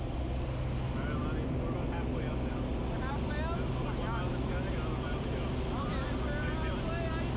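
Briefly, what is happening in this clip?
Single-engine propeller plane's engine running steadily, heard inside the cabin in flight.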